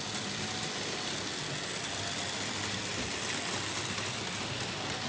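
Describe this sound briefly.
Märklin H0 model trains rolling over pressed-steel M-track: a steady, dense rattling of metal wheels on metal rails and roadbed, swelling and easing a little as trains pass.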